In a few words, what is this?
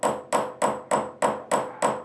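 hammer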